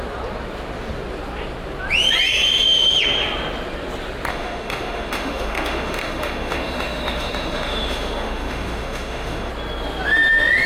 moers, moers festival, tent atmo and announcement - moers, moers festival, fred frith - cosa brava and final applaus
soundmap nrw - social ambiences and topographic field recordings
Moers, Germany, 4 June 2010